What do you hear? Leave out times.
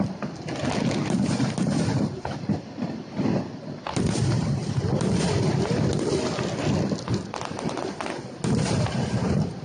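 Aerial fireworks shells bursting in quick, irregular succession: sharp bangs with crackle between them. People's voices are heard underneath.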